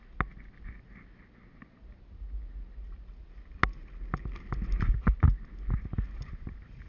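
Skis sliding and swishing through powder snow, with scattered clicks and knocks; the sharpest knock comes about four seconds in, and a low rumble builds through the second half.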